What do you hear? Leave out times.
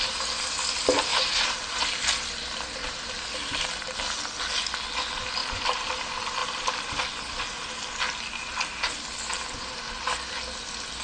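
Diced beef and sliced onion sizzling in a nonstick pan while being stirred with a wooden spatula.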